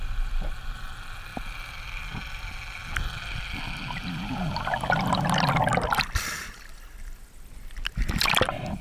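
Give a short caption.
Underwater sound heard through an action camera's housing during a breath-hold dive: a steady hiss with faint scattered clicks.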